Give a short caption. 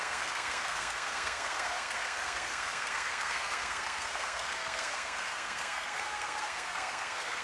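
Concert-hall audience applauding steadily, a dense sustained clapping.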